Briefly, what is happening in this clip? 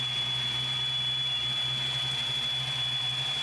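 Vortech-supercharged 306 ci Ford V8 (stroked Boss 302 block) idling steadily, with a constant high whine over the low engine hum.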